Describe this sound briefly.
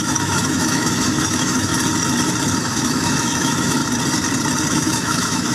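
Kitchen sink garbage disposal running steadily while grinding up a rotten lime, with tap water pouring into the drain.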